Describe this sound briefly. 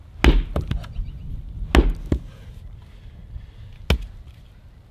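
A TOPS CUMA Kage short sword is batoned through firewood with a wooden stick to split it.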